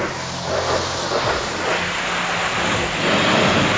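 High-pressure spray from a self-service car wash wand, a steady hiss of the jet striking a foam-covered car's bodywork.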